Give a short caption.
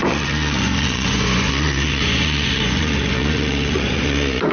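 Massey Ferguson 2705E tractor's diesel engine running, its speed dipping and stepping up and down as the front loader carries a stack of sawn lumber.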